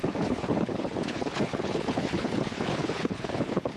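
Wind buffeting the microphone inside a light airplane's cockpit in flight, a loud, steady, rough rushing mixed with the airplane's engine and propeller.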